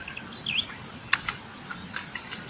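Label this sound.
wrapper handling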